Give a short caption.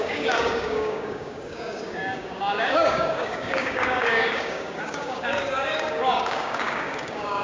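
Badminton play.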